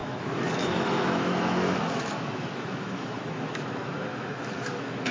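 Street traffic noise, with a motor vehicle's engine passing, loudest for about the first two seconds, and a few sharp metallic clicks.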